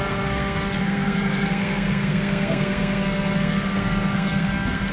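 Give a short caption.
Steady mechanical hum of a motor or fan running, with sharp ticks scattered through it.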